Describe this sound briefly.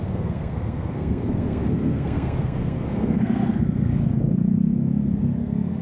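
Vehicle engine and road noise while driving in traffic.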